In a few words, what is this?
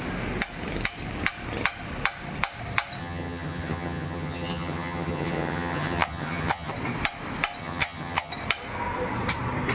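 hammer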